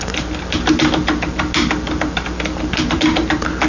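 Typing on a computer keyboard: a quiet run of irregular keystrokes, entering a name into a Windows account setup.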